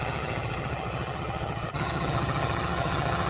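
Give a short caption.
VST Shakti 130 DI power tiller's single-cylinder diesel engine running steadily under load while its rotary tiller works dry soil.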